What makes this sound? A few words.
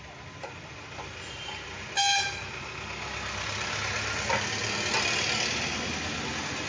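vehicle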